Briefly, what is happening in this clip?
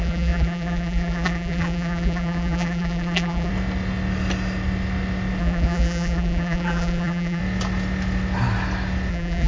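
Steady machine hum with a thin high whine above it, broken only by a few faint light clicks.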